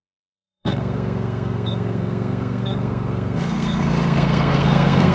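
Ride-on lawn mower engine running steadily, starting about half a second in; its note changes about two and a half seconds in and it grows louder toward the end.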